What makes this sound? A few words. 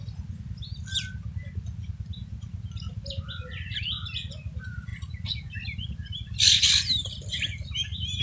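birds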